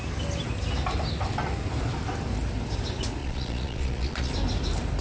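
Outdoor aviary ambience: a steady low rumble with faint, scattered bird calls, and two sharp clicks near the end.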